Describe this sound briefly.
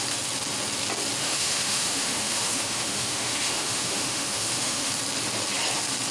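Food sizzling steadily on a hot cast-iron griddle top over a barbecue.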